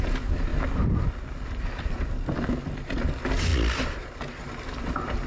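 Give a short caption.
Mondraker Crafty Carbon R electric mountain bike ridden down a dirt trail.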